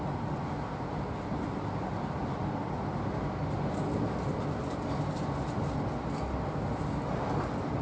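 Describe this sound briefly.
Inside a coach of a Class 43 HST at speed: the steady rumble of wheels running on the rails.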